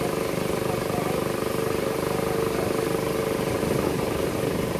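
Small boat's engine running steadily at an even speed, with a constant hum and fast regular pulsing.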